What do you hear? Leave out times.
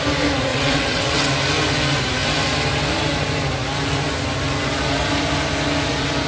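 Large multirotor spraying drone hovering overhead, its propellers giving a steady hum made of several held tones that waver slightly in pitch.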